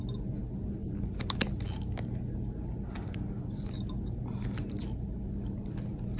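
Nail nippers snipping through a thick, fungus-infected toenail: sharp crunching snips, a quick cluster of three about a second in and a loud one near the end.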